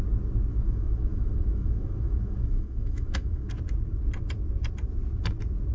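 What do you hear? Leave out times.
Steady low rumble of the ferry's machinery heard inside a cabin.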